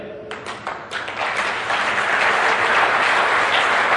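Audience applause: a few scattered claps about half a second in, quickly filling out into steady applause from a large crowd.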